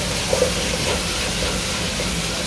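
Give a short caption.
Diced potatoes and spices frying and sizzling in a stainless steel pot, stirred with a wooden spatula that scrapes and knocks against the pot now and then.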